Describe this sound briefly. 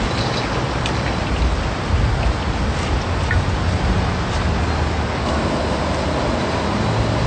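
Battered potato pieces deep-frying in woks of oil, a steady sizzle over a continuous low rumble, with a couple of light clicks.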